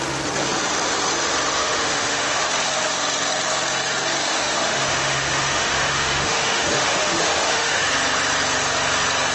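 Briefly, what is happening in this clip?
Small single-cylinder air-cooled generator engine running steadily, freshly rebuilt with a new piston and rings.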